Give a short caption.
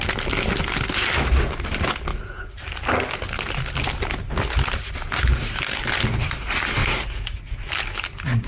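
White paper sandwich wrapping being handled and unfolded, crinkling and rustling in bursts with short pauses and a few sharp crackles.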